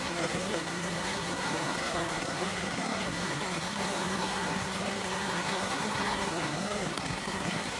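2002 Yamaha R1's inline-four engine running steadily at road speed from the rider's seat, with wind rushing over the microphone.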